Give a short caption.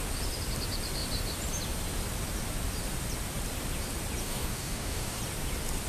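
Steady outdoor background noise with faint bird calls.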